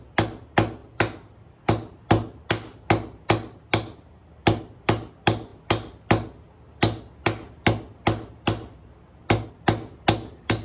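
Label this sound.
mallet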